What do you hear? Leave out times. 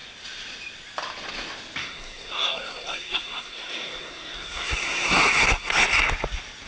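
Bowling-alley sounds.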